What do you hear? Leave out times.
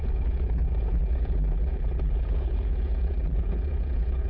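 Yamaha Raptor 700R quad's single-cylinder four-stroke engine running hard under throttle on a dirt trail, very loud and close.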